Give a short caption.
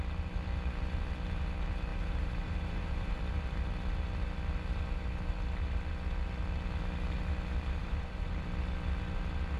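Kolb FireFly ultralight's engine and pusher propeller running in flight: a steady drone that holds one pitch throughout.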